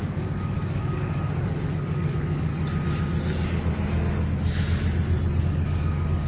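Ferry's engines running, a steady low drone heard inside the wheelhouse, getting a little louder about halfway through as the ship gets under way after casting off.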